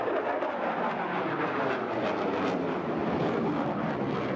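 F-16 fighter jet's turbofan engine, heard from the ground as the jet climbs: a loud, steady rush of jet noise whose pitch slowly falls.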